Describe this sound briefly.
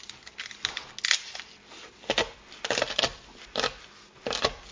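A chef's knife chopping garlic on a wooden cutting board.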